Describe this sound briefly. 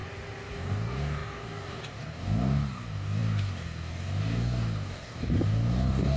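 Lada Niva's engine revving up and down again and again as the car works through a muddy ditch.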